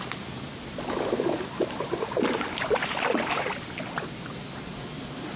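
Irregular splashing and small knocks of a hooked bass being fought and reeled to the side of a bass boat, busiest and loudest around three seconds in.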